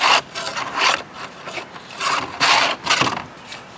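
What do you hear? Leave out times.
Nylon starter rope rubbing and sliding as the recoil spring pulls it through the eyelet and winds it onto the pulley of a lawn mower's plastic recoil starter, mixed with the housing being handled on the bench. It comes as a handful of short, uneven rubbing bursts.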